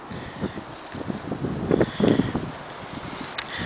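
Footsteps and rustling through low shrubs, uneven and irregular, with the loudest stretch about two seconds in, while wind buffets the microphone.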